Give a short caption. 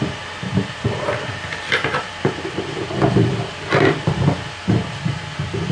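Plastic K'nex rods and connectors clicking, knocking and rustling as the assembled giraffe model is handled, turned and set down on a wooden table. The clicks are faint and scattered.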